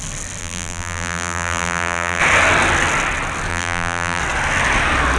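A car passing close by on the road, its tyre and engine noise swelling from about a second in, peaking around halfway and again near the end, over a steady low rumble of wind on the microphone.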